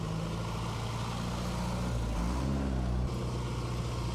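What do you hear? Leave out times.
Diesel engines of snow-clearing machines running, a snowplough truck with a front blade among them, the engine pitch shifting up and down as they work.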